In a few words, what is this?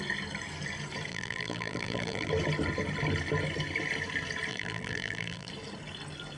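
sink drain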